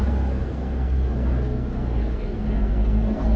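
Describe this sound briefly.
City street traffic heard from the pavement.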